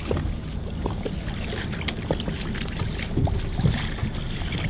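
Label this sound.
wind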